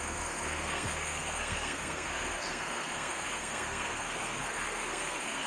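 Steady, even rushing noise with a low hum underneath that stops about one and a half seconds in.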